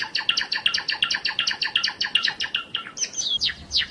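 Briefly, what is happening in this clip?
Java sparrow (glatik belong) singing: long runs of rapid, evenly repeated clicking, bell-like notes, some phrases ending in a falling note, broken by a few short pauses.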